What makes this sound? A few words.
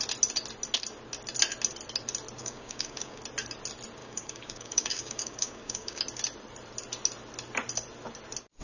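frying food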